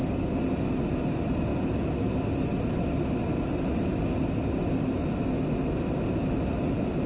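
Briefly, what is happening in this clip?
Light aircraft's engine and propeller running steadily in level flight, heard from inside the cockpit as an even noise with a faint steady hum.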